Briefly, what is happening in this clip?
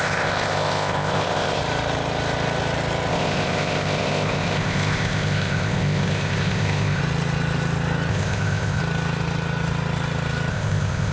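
Small engine of a John Deere garden tractor running steadily while it pushes snow with a front blade.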